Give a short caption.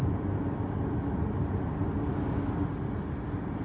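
Car driving on the road: a steady low rumble of tyres and engine.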